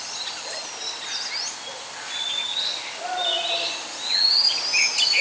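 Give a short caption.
Red-whiskered bulbuls singing.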